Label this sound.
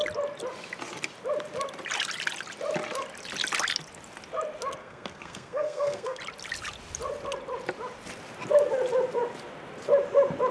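dog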